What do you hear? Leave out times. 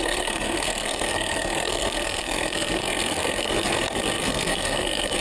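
Wind and road noise from riding a road bike, heard through a handlebar-mounted action camera, a steady rushing that grows gradually louder over the stretch.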